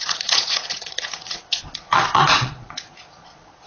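Foil trading-card pack wrapper crinkling and rustling in the hands, with a louder crinkle about two seconds in.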